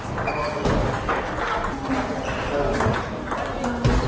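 Table tennis balls clicking off bats and tables, many irregular strikes from several tables at once in a large hall, with voices in the background.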